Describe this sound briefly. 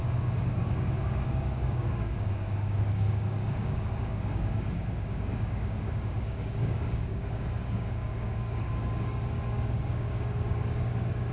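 Volvo B9TL double-decker bus heard from inside the lower-deck cabin: its six-cylinder diesel engine and Voith automatic gearbox make a steady low drone.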